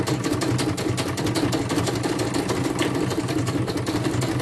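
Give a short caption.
CNY portable computerised embroidery machine stitching a design.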